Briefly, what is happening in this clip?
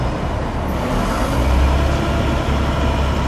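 International 7400 bucket truck's 7.6-litre six-cylinder DT466 diesel running steadily with a deep hum and a steady whine, while the Altec aerial boom is lowered toward its stowed position.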